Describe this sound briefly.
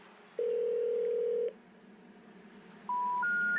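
Telephone line tones.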